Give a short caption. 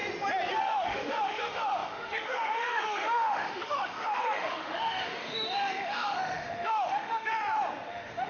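Many voices shouting and yelling from a gym crowd and coaches during a wrestling match, echoing in a large hall, with occasional thuds of the wrestlers on the mat.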